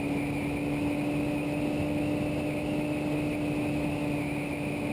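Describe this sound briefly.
Motorcycle engine running at a steady cruise under a rush of wind and road noise.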